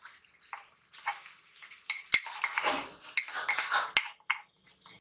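A crushed green chilli, garlic and onion mix being added by hand to a stainless steel pan of hot oil and stirred: scraping and rustling with light sizzling, and three sharp metal clicks in the second half.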